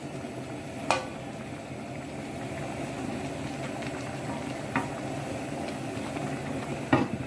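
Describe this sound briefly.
Rice vermicelli with sausage and egg cooking in broth in a large aluminium wok, a steady hiss of the bubbling pan. A few sharp knocks of a bowl and a wooden spatula against the wok.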